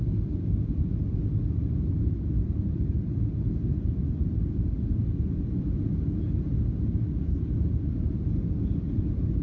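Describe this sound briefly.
Steady low rumble of a Boeing 737-700's CFM56-7B turbofan engines and rushing airflow, heard inside the passenger cabin during the climb after takeoff.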